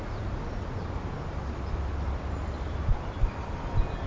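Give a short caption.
Outdoor ambience.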